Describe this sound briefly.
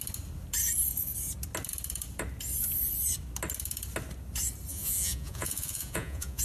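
Ratchet wrench ratcheting in about eight short bursts of rapid clicking, with softer scraping between them, as a glow plug is worked out of a Toyota 1KZ-TE diesel's cylinder head.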